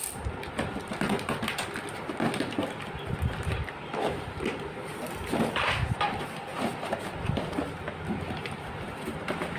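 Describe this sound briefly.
Scissors cutting through packing tape on a cardboard shipping box, and the tape and cardboard being torn open by hand.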